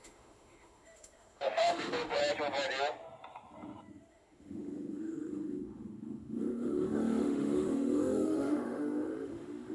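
A motor vehicle engine running, starting about four and a half seconds in and growing louder for several seconds before fading near the end.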